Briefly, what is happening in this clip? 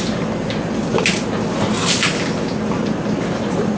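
Irregular wet clicks and smacks from someone sucking on a frozen ice pop in its plastic tube, over a faint steady hum.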